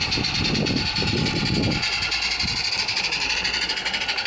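16mm-scale live-steam locomotive chuffing with a rapid, even exhaust beat and a steady hiss as it passes. A low rumble sits under it for the first two seconds.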